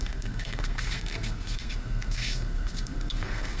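A folded sheet of paper being pressed, creased and handled on a tabletop: faint scattered rustles and small taps.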